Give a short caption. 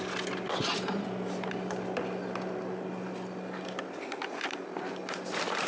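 Plastic food packaging rustling and crinkling, with knocks and clicks, as someone rummages through a side-by-side refrigerator-freezer.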